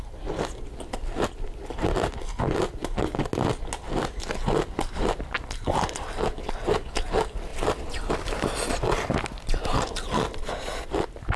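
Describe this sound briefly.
Close-miked crunching and chewing of mouthfuls of powdery ice coated in matcha powder, a dense, irregular run of crisp crunches.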